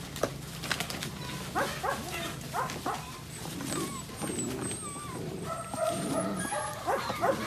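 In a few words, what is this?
animal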